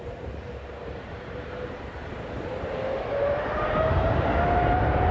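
Airbus A319 jet engines spooling up: a whine rising steadily in pitch over a low rumble that grows louder through the second half.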